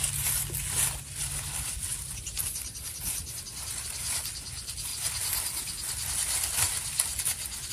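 Insects chirring in a field, a fast steady trill, with occasional brief rustles close by.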